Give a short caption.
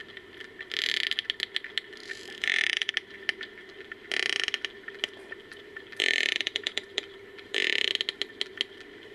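Made-up Odobenocetops creature call built from sperm whale and dolphin recordings.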